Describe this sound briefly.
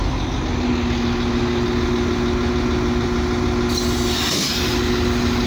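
NI Railways CAF diesel multiple unit running steadily.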